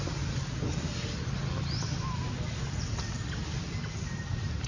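Outdoor ambience: a steady low rumble with a few faint, short, high chirps and a thin faint whistle-like tone joining about halfway through.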